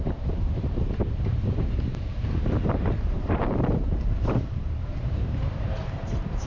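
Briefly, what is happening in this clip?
Wind buffeting the microphone of a walking camera, a steady low rumble.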